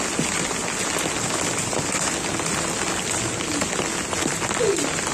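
Steady rain falling on a wet paved court, with scattered short splashes and slaps of water as children slide and play in the puddles.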